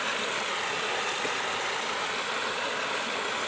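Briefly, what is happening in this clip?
Steady rushing of river water flowing over rocks.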